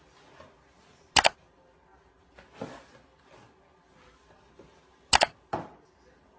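Two loud, sharp double clicks about four seconds apart, with a few fainter short knocks between them.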